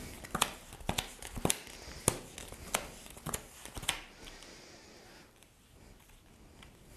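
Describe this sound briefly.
Tarot cards being shuffled and handled by hand.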